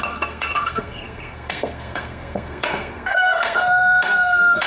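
A large cleaver splits kindling on a wooden chopping stump, with sharp wooden knocks at irregular intervals. A rooster crows from about three seconds in, one long, steady call heard over the chopping.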